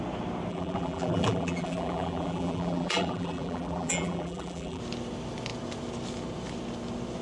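Semi-truck's diesel engine idling steadily. Over it come two sharp metallic clinks about two and a half and three and a half seconds in as the trailer's air-line gladhands are handled.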